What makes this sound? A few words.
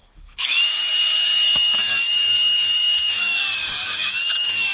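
angle grinder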